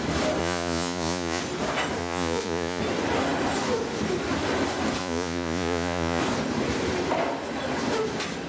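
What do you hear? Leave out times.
Loaded rock-train hopper cars rolling past close by: a steady rumble of steel wheels on rail with irregular sharp clacks as the wheels strike the diamond crossing, over a faint steady hum.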